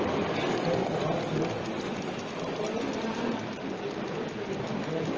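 Model train running on a layout, with a fast, even clicking over the track from about one and a half seconds in, over a steady exhibition-hall din.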